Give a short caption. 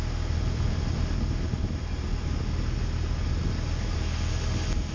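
Touring motorcycle's engine running at a steady cruise, a low steady drone with wind noise over the microphone.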